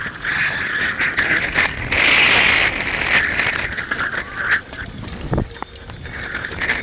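Downhill mountain bike at speed on a dirt forest track: the bike rattling and knocking over bumps, the tyres rushing over dirt and leaves, and wind buffeting the helmet-camera microphone, with a louder rush about one and a half to two and a half seconds in.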